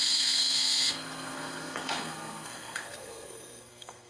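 Parting tool cutting into lignum vitae spinning on a wood lathe, a loud high-pitched scraping for about a second. Then, after a click about two seconds in, the lathe motor's hum falls in pitch and fades as the lathe is switched off and spins down.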